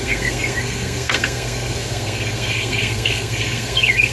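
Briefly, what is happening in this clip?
Songbirds chirping in repeated quick trills, with a few sharp clicks and rustles as plastic hose fittings are handled and pushed onto a pond pump over a steady low hum.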